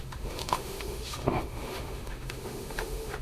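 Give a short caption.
Sparse light clicks and small metallic taps as a magnesium anode is unscrewed by hand from a fire pump body, its threads and the fingers working against metal, over a steady low hum.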